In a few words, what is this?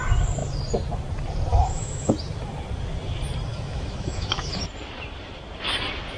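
birds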